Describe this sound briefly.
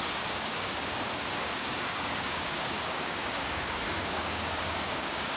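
Steady, even rush of water falling at Nanataki waterfall.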